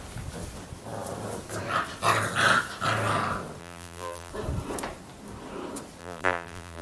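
Six-week-old Labrador retriever puppies growling as they play-fight, in uneven bursts with scattered clicks. The sound cuts off abruptly about seven seconds in.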